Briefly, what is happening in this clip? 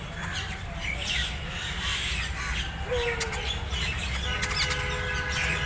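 Birds chirping and calling in a tree.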